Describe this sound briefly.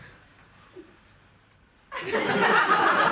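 Audience laughter in a theatre.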